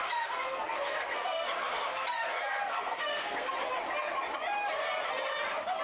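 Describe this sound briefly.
A large flock of Brown Leghorn chickens, hens and roosters together, clucking and calling over one another. Many short calls overlap at a steady level.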